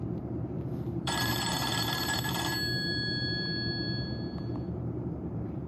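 A Nokia E70 ringtone playing from a Nokia 130 phone's small loudspeaker. About a second in comes a burst of several tones sounding together; the higher tones ring on and fade over the next few seconds. A steady low hum runs underneath.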